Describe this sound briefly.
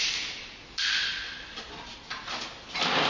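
A length of wallpaper rustling as it is handled.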